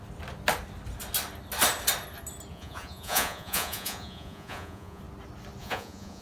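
Irregular clicks and metallic rattles of a wire dog crate's door and latch being handled, a dozen or so short knocks spread unevenly through the stretch.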